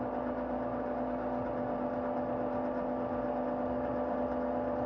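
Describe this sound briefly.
Buss Model 44 40-by-8-inch planer running with no wood in it: a steady whir of the 30 hp main motor and four-knife cutterhead, with several held tones, while the motorized bed raise is engaged and the table climbs.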